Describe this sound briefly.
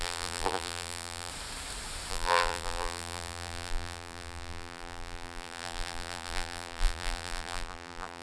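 Hot oil sizzling in a frying pan over a campfire.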